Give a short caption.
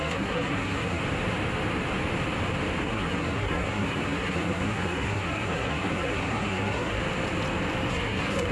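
Steady jet airliner cabin noise in flight, engine and airflow heard from inside the cabin at a window seat.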